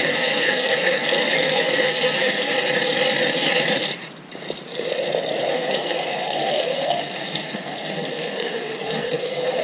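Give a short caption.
A hand-cranked ice auger drilling into lake ice, its spiral blades grinding steadily as it is turned.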